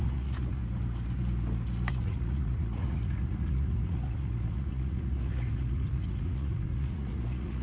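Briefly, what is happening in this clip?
Boat motor running steadily at low speed while the boat edges through a floating log jam, with a few faint knocks now and then.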